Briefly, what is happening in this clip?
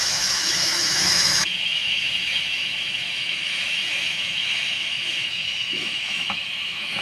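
Freon refrigerant vented from a Hyundai Coaster's air-conditioning system through the manifold gauge hoses.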